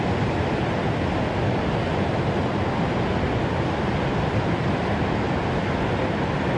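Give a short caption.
Steady, even rush of ocean surf, with no single wave crash standing out.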